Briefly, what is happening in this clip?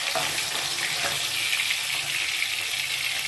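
Small tangra fish frying in hot mustard oil in a wok: a steady sizzle, with a few light clicks of a metal spatula as the fried fish are lifted out.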